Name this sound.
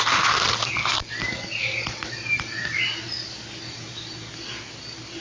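rustling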